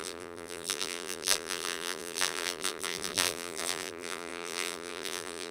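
Foil wrapper of a Panini hockey card pack being torn open and crinkled by hand, a run of crackling bursts with the loudest about a second and a half and three seconds in.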